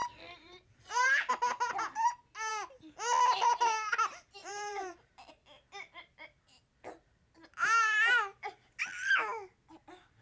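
A baby laughing in several high-pitched bursts, with a quieter lull in the middle before more laughter.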